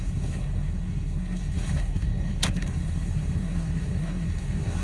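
Steady low hum of the pickup truck idling, heard from inside the cab, with a single sharp click about two and a half seconds in and light rustling from the camera being handled.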